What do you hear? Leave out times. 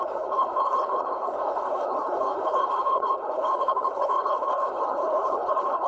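Morse code (CW) from the M12 Russian number station received on a Tecsun H-501X shortwave radio in upper sideband: a high beeping tone keyed on and off in dots and dashes over a constant bed of shortwave static hiss.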